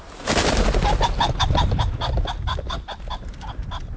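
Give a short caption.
Rooster ring-necked pheasant flushing from cover: a sudden rush of wingbeats.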